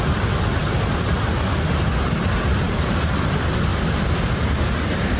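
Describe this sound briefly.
Steady, loud roar of river water pouring over a concrete weir and churning through the rapids below it.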